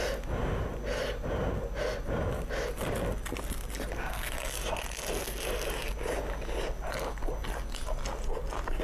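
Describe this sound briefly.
Close-up eating sounds: biting into and chewing crusty fried buns filled with red bean paste, with many small crackles and crunches from the crust.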